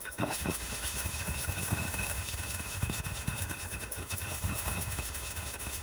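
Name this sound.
mortar and pestle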